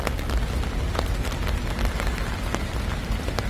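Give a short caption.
Steady rain falling, with many individual drops ticking close by over a constant low rumble.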